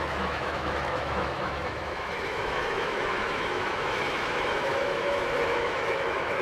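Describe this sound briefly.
Three-rail O-scale model trains rolling past on the track: a steady rumble and clatter of metal wheels on the rails.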